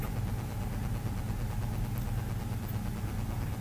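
A steady low hum with no words, its energy held in a few low, unchanging tones.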